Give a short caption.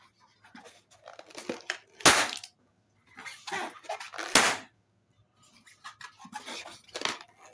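Latex balloons bursting one after another.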